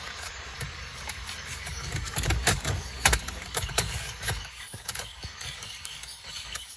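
Scattered clicks and rustling as wiring connectors are handled and plugged into the back of a car stereo head unit, over a low rumble.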